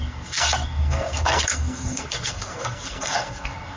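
Stiff printed cards and paper being handled, with short rustles and flicks and one sharp snap about half a second in, over a faint low hum.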